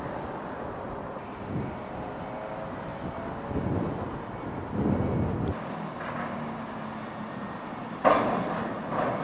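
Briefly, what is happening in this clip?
Terminal tractors moving trailers at a ferry loading ramp: an engine drone that rises and falls in pitch.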